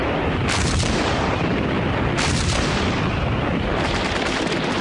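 Battle sounds of gunfire and shellfire over a continuous heavy rumble. Two sharp blasts ring out about a second and about two and a half seconds in, then a rapid rattle of shots begins near the end.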